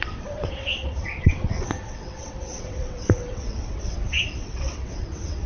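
Insects chirping in a steady, pulsing high trill, with a few short bird chirps over it and some sharp clicks.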